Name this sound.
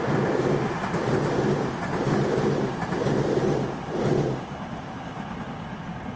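train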